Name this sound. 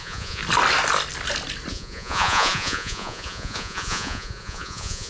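water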